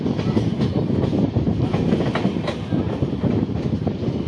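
Express train coach wheels running over the track at speed: a steady rumble with sharp clacks at irregular intervals as the wheels cross rail joints.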